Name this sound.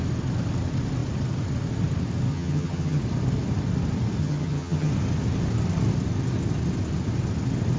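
motorcycle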